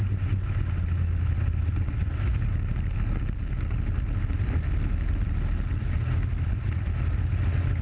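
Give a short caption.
Racing kart's Briggs & Stratton Animal single-cylinder four-stroke engine running steadily at speed, heard onboard.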